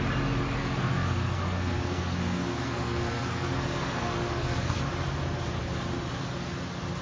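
Metrolink F59PHR diesel locomotive passing at close range with its engine running, then bilevel passenger cars rolling by. The sound is a steady low engine hum with rail and wheel noise above it, easing slightly toward the end.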